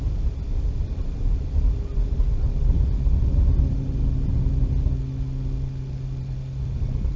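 Uneven low rumble of wind buffeting an outdoor microphone, joined about halfway through by a steady low hum.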